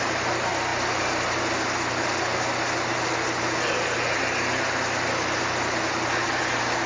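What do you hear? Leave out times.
Large industrial thermoforming machine running through its cycle: a steady mechanical hum and hiss.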